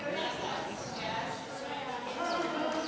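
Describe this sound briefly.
A dog barking while running an agility course in a large indoor arena.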